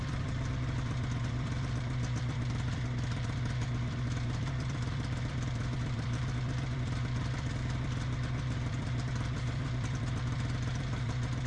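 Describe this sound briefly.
1979 Scorpion Whip TKX 440 snowmobile's Cuyuna two-stroke engine idling steadily, left running while the sled sits stuck in the snow.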